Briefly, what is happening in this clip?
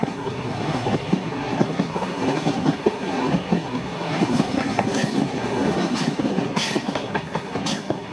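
Passenger coaches of a long train rushing past close by at speed: a steady rolling rumble of steel wheels on rail, broken by many sharp clicks and clatters as the wheels run over rail joints.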